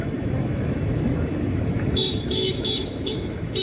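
A vehicle horn honking in about five short toots in quick succession, starting about halfway through, over steady street traffic noise. The driver is honking to get past a rider who has already moved aside.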